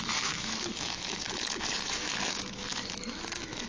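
Foil trading-card pack wrappers crinkling and tearing as packs are ripped open by hand, a dense run of sharp crackles that peaks about two and a half seconds in.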